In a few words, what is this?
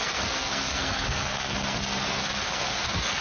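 waves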